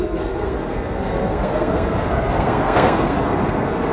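R46 subway train accelerating out of the station: its traction motors whine, rising steadily in pitch, over a rumble of steel wheels on the rails, with one sharp clack about three seconds in.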